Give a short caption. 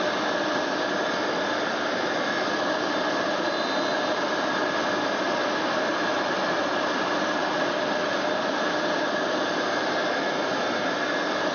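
Tool and cutter grinder running with its wheel lightly grinding the flutes of a worn end mill, mixed with a vacuum drawing off the grinding dust. It is a steady rush of noise with a few constant tones through it, unchanging throughout.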